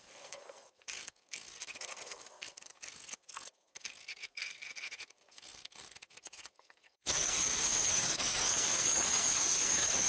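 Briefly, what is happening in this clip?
Electric random orbital sander sanding a Douglas fir block.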